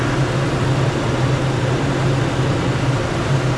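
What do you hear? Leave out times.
2022 Toyota Tacoma engine idling steadily with a low, even hum, just after its first oil change. Heard from underneath the truck.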